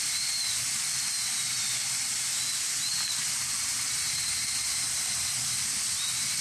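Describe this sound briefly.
Forest ambience.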